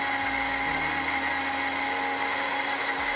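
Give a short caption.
Anex electric blender running steadily with a constant motor whine, grinding onion, green chilli, ginger and garlic into a paste.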